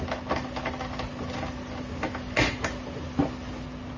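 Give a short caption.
Light clicks and taps of small parts being handled while a laptop screen panel is fitted and screwed into its lid frame.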